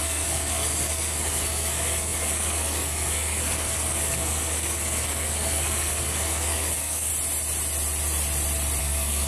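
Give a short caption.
Large band sawmill running steadily, a loud low hum under a steady high hiss.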